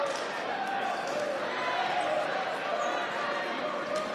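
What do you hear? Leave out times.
Dodgeballs bouncing and smacking in a gym, many short impacts, over a constant din of players and spectators shouting, echoing in a large hall.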